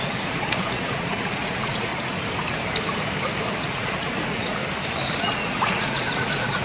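Steady outdoor background hiss with a few faint, sharp clicks of a knife working through a jackfruit.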